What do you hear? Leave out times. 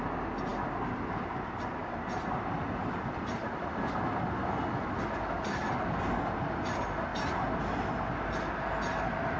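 East Midlands Trains HST with Class 43 diesel power cars passing: a steady drone of the power car and running noise.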